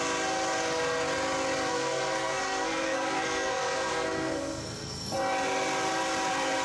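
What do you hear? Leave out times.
Canadian National freight locomotive's multi-chime air horn blowing a series of long blasts, several notes sounding together as a chord, with brief breaks between them, over the low rumble of the diesel and the loaded coal hopper cars rolling past on the rails.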